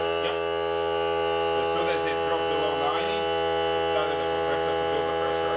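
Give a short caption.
Ryobi 18V ONE+ cordless air compressor's motor and pump kicking on and running with a steady hum, refilling the tank after its pressure dropped below about 90 PSI.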